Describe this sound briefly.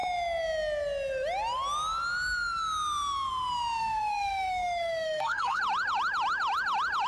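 Emergency-vehicle siren in wail mode, loud.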